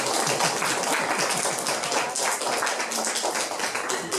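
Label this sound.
audience applause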